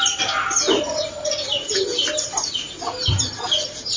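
Birds chirping: a quick, faint series of short calls, each sweeping down in pitch, repeating several times a second.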